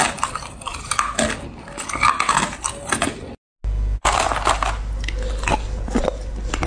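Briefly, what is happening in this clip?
Close-miked crunching of hard clear ice cubes being bitten and chewed, in dense irregular cracks.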